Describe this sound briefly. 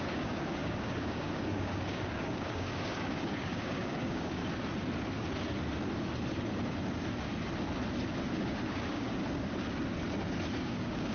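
Double-stack intermodal well cars of a long freight train rolling past steadily, their wheels rumbling and clacking over the rail joints.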